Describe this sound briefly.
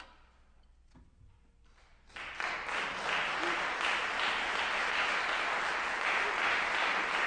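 Audience applause.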